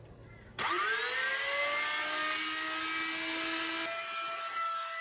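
Electric router switched on: its motor whine climbs quickly in pitch as it spins up about half a second in, then runs steadily at full speed.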